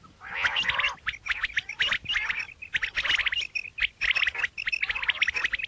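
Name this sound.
quail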